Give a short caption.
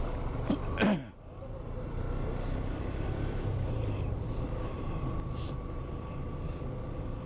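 Motorcycle running on the road, heard from the bike itself: engine and riding noise under a heavy, steady low rumble.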